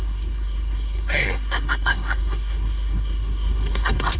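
A light-truck motorhome's engine running steadily at low speed, heard from inside the cab as a continuous low hum. A brief voice is heard about one and a half seconds in, and a few sharp clicks come near the end.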